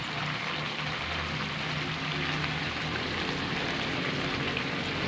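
Pork and liver strips frying in a steel wok, a steady sizzling hiss, as vinegar is poured in from a bottle.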